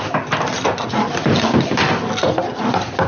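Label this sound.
wood scraping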